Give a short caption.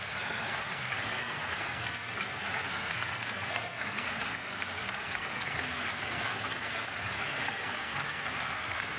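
Audience applauding steadily, the dense patter of many hands clapping at once.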